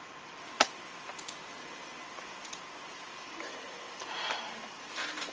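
Computer mouse clicking: one sharp click about half a second in, then a few fainter clicks and some soft rustling.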